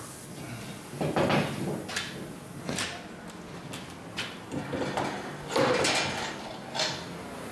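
Clanks and rattles of a steel animal-drawn farm implement being handled: a series of separate metallic knocks and clatters, the loudest and sharpest about six seconds in.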